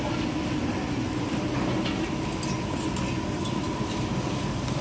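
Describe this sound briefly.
Busy food-stall kitchen noise: a steady low hum.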